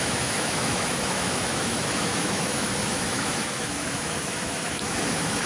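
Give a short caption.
Steady, even outdoor rush by the river.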